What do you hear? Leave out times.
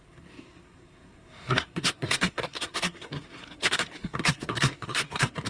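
Sharp clicks, knocks and scrapes of laminated plywood panels being handled and fitted together on a workbench.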